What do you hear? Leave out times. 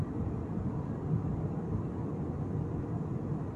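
Steady airliner cabin noise at a window seat: the low rumble of the jet engines and the hiss of air rushing past the fuselage in flight.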